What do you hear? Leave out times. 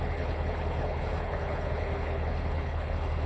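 Super Dimona motor glider's engine and propeller running steadily under power in flight, a constant low drone heard from inside the cockpit.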